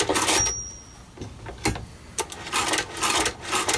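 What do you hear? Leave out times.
A 1959 Nisa Model K1 hand-cranked mechanical calculator being cranked turn after turn.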